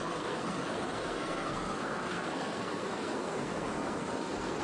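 Steady rush of a rocky mountain stream flowing over stones and through a riffle.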